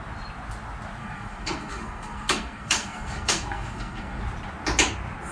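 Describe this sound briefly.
Hands working a licence-plate light housing and plastic trim clips in the underside of a car's trunk lid: scattered small clicks and light knocks.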